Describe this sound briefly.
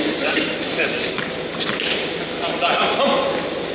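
Tennis balls struck by rackets and bouncing on an indoor hard court during a doubles point: a series of sharp, separate pops spaced irregularly through the rally.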